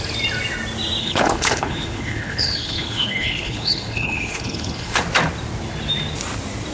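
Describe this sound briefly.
Birds chirping in the background, with a few sharp metal clicks and knocks as the awning's metal support leg and hardware are handled.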